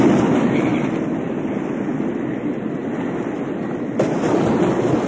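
Heavy ocean waves breaking and churning into spray, with a loud surge about a third of half a second in and another about four seconds in; the rush cuts off suddenly near the end.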